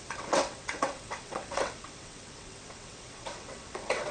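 A sharp click about half a second in, then a quick run of lighter clicks and knocks and a few more near the end: plastic-and-metal handling noise from a Nerf blaster between shots.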